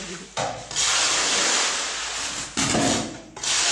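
A hoe scraping and dragging through a pile of stone chips on a concrete floor, mixing the aggregate for concrete paver tiles by hand. Repeated long, gritty scraping strokes, with a heavier knock about three seconds in as the blade strikes the floor.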